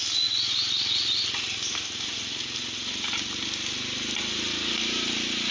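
Salted fish sizzling in hot oil in a metal pan over a wood fire, a steady hiss, with a couple of sharp clicks of a metal spoon against the pan in the second half.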